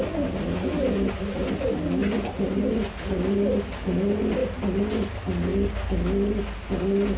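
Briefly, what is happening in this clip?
Iraqi domestic pigeons cooing in a wooden nest box.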